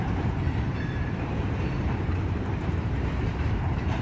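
Norfolk Southern freight train's boxcars rolling past, a steady low rumble of wheels on rail.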